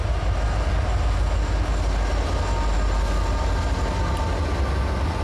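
Norfolk Southern double-stack intermodal train passing close by. Its lead GE ES44AC diesel locomotive runs past about four seconds in, then the container cars roll by, all in a steady, loud rumble.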